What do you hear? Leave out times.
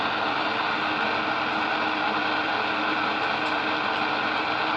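Super Jopix 2000 CB radio's speaker hissing steadily with receiver noise, a very weak injected test signal near the limit of its sensitivity barely rising above the static.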